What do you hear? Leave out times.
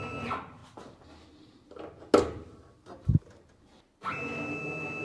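A quick-change tool holder being put onto a multifix-style tool post.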